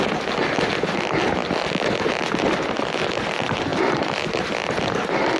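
Wheels of a husky-drawn kick scooter rolling fast over a snowy forest trail, crunching and crackling steadily with many small clicks.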